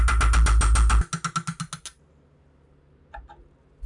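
Rapid metal-on-metal ratcheting clicks from hand-tool work on a rusty SVT-40 rear sight. A fast run of clicks lasts about a second, slows to separate clicks, and stops, with a couple of faint clicks near the end.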